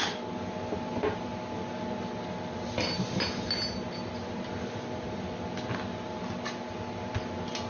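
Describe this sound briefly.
Steady machine hum, like a fan or air conditioner running.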